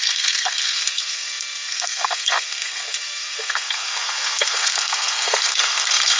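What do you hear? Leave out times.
Scattered clicks and taps of a plastic plate and small tools being handled on a workbench.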